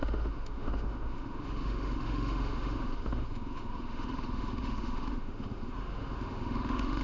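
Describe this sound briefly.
450cc four-stroke single-cylinder dirt bike engine running at low to moderate revs.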